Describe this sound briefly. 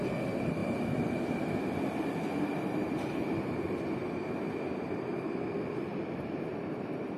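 Moscow metro train pulling out of the station, with a steady rumble of wheels and motors.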